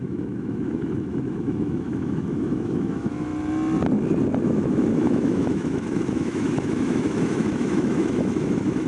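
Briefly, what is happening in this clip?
Yamaha R1 superbike's 998 cc crossplane inline-four engine running hard at track speed, heard from onboard with wind rush. Its pitch dips and climbs again a few times, as on gear changes.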